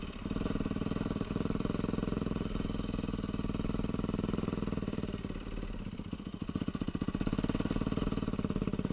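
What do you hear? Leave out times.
Dirt bike engine running.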